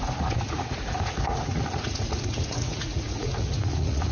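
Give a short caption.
Peanuts, cashews and almonds frying in hot oil in a frying pan: a steady sizzle, broken by scattered clicks and scrapes of a spatula stirring them.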